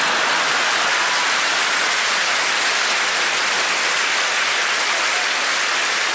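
Studio audience applauding steadily in response to a joke's punchline.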